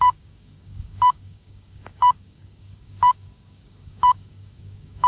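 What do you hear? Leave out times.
BBC Greenwich Time Signal ('the pips') received over shortwave radio.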